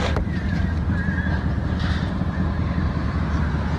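Kawasaki H1 500 three-cylinder two-stroke engine idling steadily through aftermarket Power Pipes expansion-chamber exhausts, with a single sharp click about half a second in.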